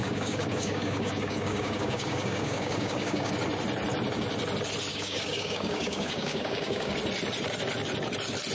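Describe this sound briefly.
Belt-driven electric meat grinder running steadily with a loud low hum while it grinds crunchy ring chips that are pushed down into its hopper.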